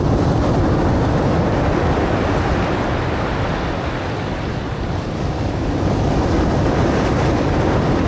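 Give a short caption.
Ocean surf breaking and washing up a black sand and pebble beach.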